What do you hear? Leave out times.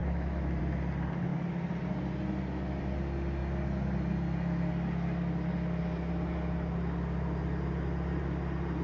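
Ditch Witch SK3000 mini track loader's engine running steadily as the machine drives while carrying a grapple load of heavy logs.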